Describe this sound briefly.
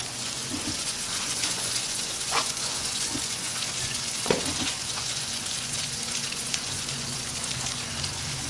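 Chicken breasts and bacon sizzling on a gas grill: a steady hiss with scattered small pops.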